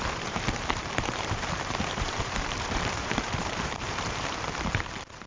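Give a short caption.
Steady rain falling on tent and tarp fabric: a dense hiss dotted with many separate drop hits.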